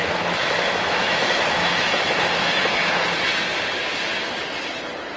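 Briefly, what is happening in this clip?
A CSX coal train's hopper cars rolling steadily past a grade crossing.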